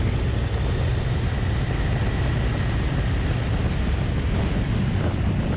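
Motorcycle on the move: steady engine drone mixed with wind rushing over the camera microphone.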